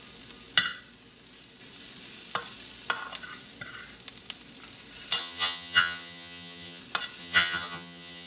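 Sliced onions and green peppers frying in a stainless steel skillet with a faint steady sizzle, while a metal spoon stirs them, scraping and clinking against the pan at irregular moments. The vegetables are soft and browning.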